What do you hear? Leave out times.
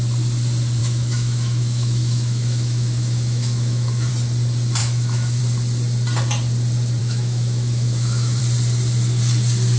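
Vegetables sizzling on a hot steel teppanyaki griddle as a chef stirs and tosses them with metal spatulas, with a few sharp scrapes or clicks of the spatulas on the steel. Underneath is a steady low hum, the loudest thing throughout.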